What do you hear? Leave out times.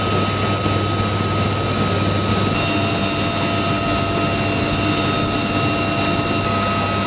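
UH-1 helicopter's turbine engines and rotor running steadily, a constant low drone under a steady high whine.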